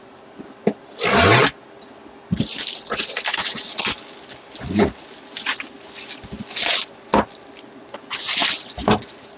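Packing tape on a cardboard box being slit and peeled back, with repeated scraping and tearing bursts as the cardboard flap is worked open, and two sharp knocks in the second half.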